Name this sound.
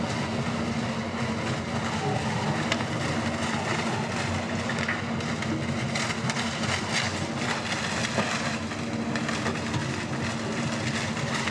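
wood shredder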